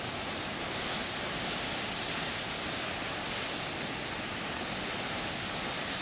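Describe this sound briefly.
Flood-swollen river rushing in whitewater over a dam, a loud steady rush of water.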